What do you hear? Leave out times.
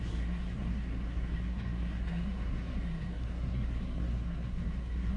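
Tractor engine running at a steady, even pitch, heard from inside the cab while it tows a slurry tanker spreading liquid manure. A faint steady high whine sits above the engine note.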